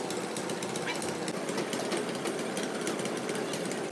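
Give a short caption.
Steady, rapid mechanical clatter that keeps on without a break, from machinery running in the workshop.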